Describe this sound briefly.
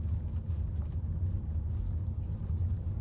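Hyundai Creta driving along a ghat road.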